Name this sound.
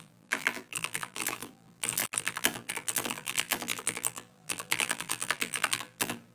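keyboard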